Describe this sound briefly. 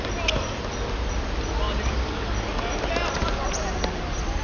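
A football being kicked on an artificial-turf pitch: a few sharp thuds.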